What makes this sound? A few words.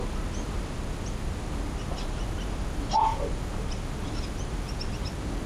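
bird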